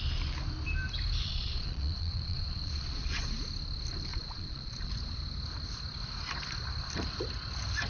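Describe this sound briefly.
Steady high-pitched insect trill, like a cricket, held without a break over a low rumble, with scattered faint clicks.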